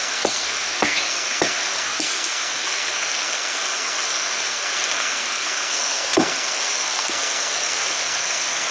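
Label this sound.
knife chopping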